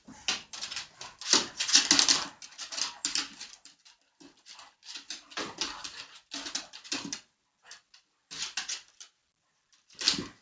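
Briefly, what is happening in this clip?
Two dogs play-fighting on a wooden floor: scuffling and clicking of claws in short, irregular bursts with brief pauses, with occasional soft dog whines.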